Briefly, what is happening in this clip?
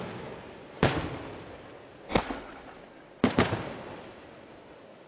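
Aerial firework shells bursting overhead.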